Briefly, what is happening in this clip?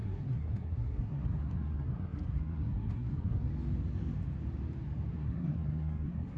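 Steady low rumble of road traffic.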